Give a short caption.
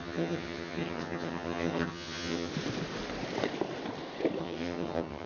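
Horses wading through a shallow, rocky river: irregular splashing of hooves in the water over the steady rush of the current, with some wind buffeting the microphone.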